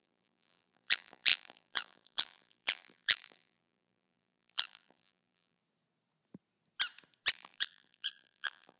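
Squeaker inside a plush stuffed carrot toy squeaking as a dog bites down on it. There is a quick run of six sharp squeaks, about two a second, then a single squeak, then another run of six.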